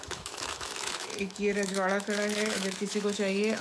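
Clear plastic jewellery bag crinkling as a bagged kundan bangle is picked up and handled: dense crackling at first, then on and off under a woman's voice from about halfway through.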